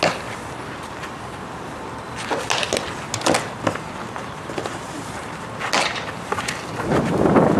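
Sharp cracks of a softball being hit with a bat and smacking into a leather fielding glove in ground-ball practice, a handful of single knocks a second or more apart. Near the end there is a rough rustling noise.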